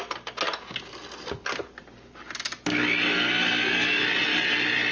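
Electric tilt-head stand mixer: a few clicks and knocks as its head is lowered and set, then about three seconds in the motor switches on and runs steadily with a high whine, mixing ground turkey, onion and tomato sauce in a steel bowl.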